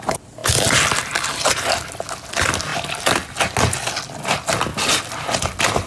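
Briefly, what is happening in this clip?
An instant-noodle cup being shoved and tipped over on a counter by a hand puppet: crinkling and crunching of the cup and its torn lid.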